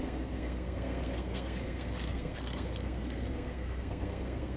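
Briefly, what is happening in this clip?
Cat chewing dry kibble: irregular small crisp crunching clicks, in clusters, over a steady low background rumble.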